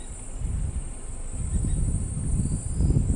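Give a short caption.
A steady, high-pitched insect trill over low, gusting wind rumble on the microphone.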